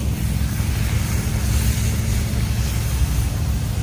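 Steady low rumble with a faint, even hiss above it: outdoor background noise with no distinct events.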